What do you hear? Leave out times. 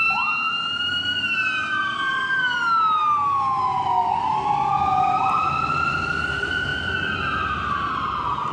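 Emergency vehicle sirens wailing.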